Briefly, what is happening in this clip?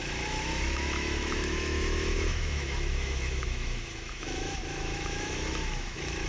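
Go-kart engine heard from on board under heavy wind rumble on the microphone.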